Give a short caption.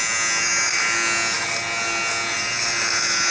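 Battery-powered Philips GC026/80 fabric shaver (pill remover) running with a steady buzz as it is moved over a hat, its blades cutting off the pills, with a few short clicks along the way.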